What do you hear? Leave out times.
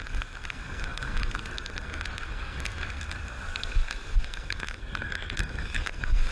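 Windsurf board planing over wind-driven chop, heard through an action camera on the rig: a steady rush of wind and water with many sharp crackles and splashes of spray.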